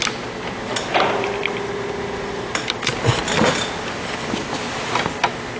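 Scattered small clicks, knocks and rustles of someone moving and handling things at a church pulpit microphone. There is a faint steady tone for about a second and a half after the first second, and the sharpest click comes about three seconds in.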